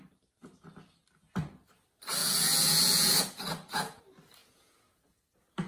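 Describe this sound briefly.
An 18-volt cordless drill drives wood screws into pine boards.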